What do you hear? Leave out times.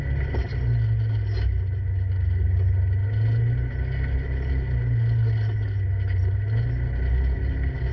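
Polaris RZR 1000 side-by-side's twin-cylinder engine running, heard from inside the open cab; the revs rise and fall over and over as the throttle is worked at crawling pace over rocks.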